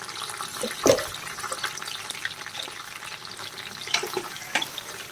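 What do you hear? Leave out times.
Mutton trotters frying in oil in an aluminium pressure cooker, with a steady sizzle. A steel ladle stirs them, clicking and knocking against the bones and the pot many times.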